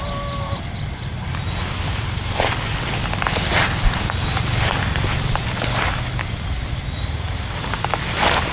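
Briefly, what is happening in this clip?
Night insects, crickets, trilling in a steady, fast-pulsing high-pitched chorus, faint overall.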